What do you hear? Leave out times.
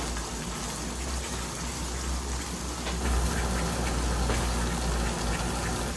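Fried eggs and bread cooking in butter in a nonstick frying pan on low heat: a soft, steady sizzle with a few small crackles, over a low hum.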